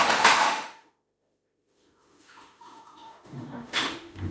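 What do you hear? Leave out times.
A stripped CNY embroidery machine being handled and tipped onto its side on a wooden workbench: scraping and rattling of its metal frame and plastic parts.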